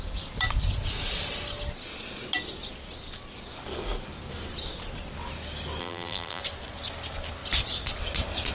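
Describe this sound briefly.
Chef's knife chopping through a lemon onto a wooden cutting board.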